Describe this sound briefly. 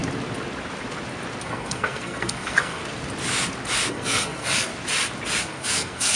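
Steady rain noise.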